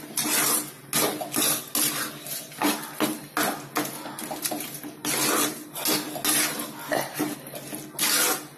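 Spatula stirring a thick mango mixture in a metal kadai, scraping and knocking against the pan in irregular strokes about twice a second.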